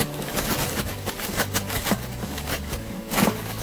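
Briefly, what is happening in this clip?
Knife cutting and scraping honeycomb out of a wooden hive box of native honeybees: a run of small clicks and scrapes.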